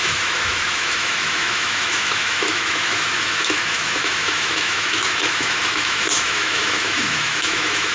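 Small dry rustles and clicks of bark pieces being pressed and tucked by hand around an orchid's base in its pot, over a faint steady hiss, with one sharper click about six seconds in.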